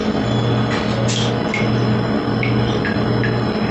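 Liquid drops from a small dropper bottle falling into a bowl of water: several faint, soft plinks at uneven intervals, over a low hum that pulses about once a second.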